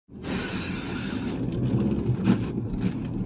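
Steady road and wind noise inside a moving car's cabin, with a low rumble and hiss picked up by a small camera's mic. It starts after a short silent gap, and a single sharp click comes about two seconds in.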